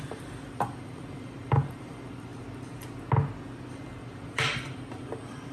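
Kitchen knife cutting through a freezer-chilled stick of butter and knocking down onto a wooden cutting board, five chops at uneven intervals, the last three loudest.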